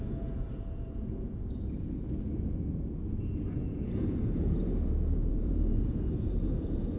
'ilmapall' is an odd over sized fiberglass dome that ended up on a farm in the Estonian countryside. This recording was made with the vocal group 'Vaikuse Koosolek' who improvise with the space one summer evening while taking a break from a recording session.
Vastseliina, Estonia, 12 August 2009